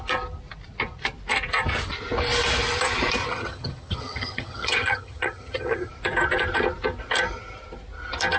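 Irregular light metallic clicks and clinks, some with a short ring, as a steel shear bolt and its nut are handled and fitted by hand into a snowblower's PTO driveshaft yoke to replace a broken shear pin.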